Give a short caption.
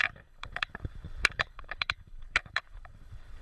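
Irregular rattling, clicking and scraping from a moving camera rig jostled as it rolls over concrete pavement, over a low rumble of wind on the microphone.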